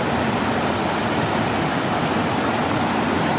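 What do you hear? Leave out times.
Mountain stream rushing over rocks, a steady loud rush of whitewater.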